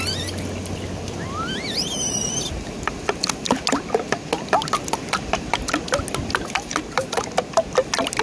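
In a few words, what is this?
egg beating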